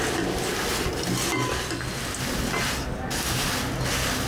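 Crisp, dry thin-poha chivda being stirred in a steel kadhai: the flakes rustle and scrape against the pan in repeated sweeps, with the odd clink.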